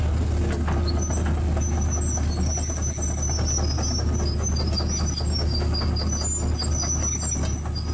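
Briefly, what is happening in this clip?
Komatsu PC220LC-8 excavator's six-cylinder diesel engine running steadily as the machine travels on its steel tracks, a loud continuous low rumble with intermittent high-pitched squeaks.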